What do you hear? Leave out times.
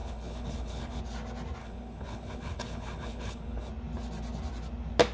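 Chalk pastel stroked back and forth over paper: a run of quick, even rubbing strokes.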